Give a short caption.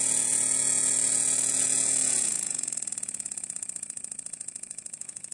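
Miniature brass V-4 steam engine, a self-starting design, running on compressed air. It runs fast and loud.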